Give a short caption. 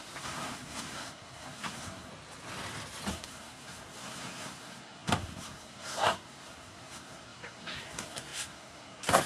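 Intermittent knocks and clatter of objects being handled and set down, some in quick clusters, over a steady low hiss.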